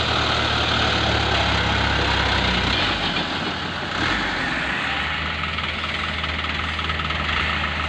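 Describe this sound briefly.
Diesel engines of a Hino dump truck and a Hidromek motor grader working hard, their deep running note swelling and easing as the grader pushes the truck stuck in the mud.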